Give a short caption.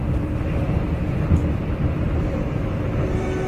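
Hamburg U-Bahn DT4 metro car running, heard from inside the car: a steady rumble of wheels on the rails with the electric drive's whining tones.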